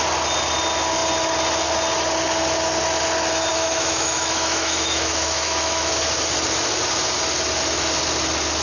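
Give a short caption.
Norfolk Southern freight train passing close by.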